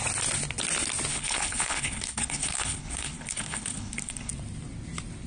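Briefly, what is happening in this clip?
Glossy plastic pouches of powdered drink mix crinkling as they are picked up and shifted about by hand, in several bouts of rustling with short pauses between.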